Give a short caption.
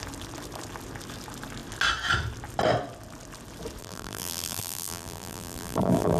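Kitchen clatter of china plates and a spoon knocking and scraping against a stainless steel pot as ingredients are tipped into near-boiling water, over a steady hiss of the water heating on a gas burner.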